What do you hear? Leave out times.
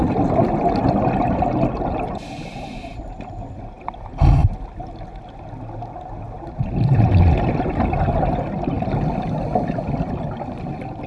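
Scuba diver breathing through a regulator underwater: several long bubbling exhalations, with short hissing inhalations between them.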